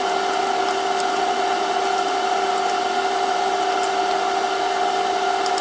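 A steady pitched hum with a whine above it, like a running motor or appliance, and a few faint light ticks. It cuts off suddenly at the very end.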